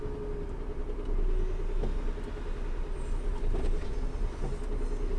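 Diesel engine of a Renault car-transporter lorry running at low speed through a tight turn, heard from inside the cab: a steady low rumble with a held hum and a few faint clicks.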